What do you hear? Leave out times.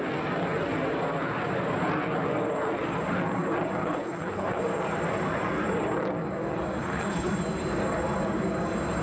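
JF-17 Thunder fighter jet flying overhead.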